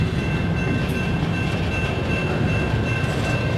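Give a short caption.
Double-stack intermodal freight train's container well cars rolling past with a steady heavy rumble and wheels clicking over the rail joints.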